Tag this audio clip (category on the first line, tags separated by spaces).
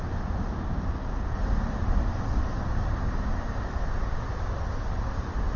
Soundscapes > Nature
soundscape alice-holt-forest nature field-recording phenological-recording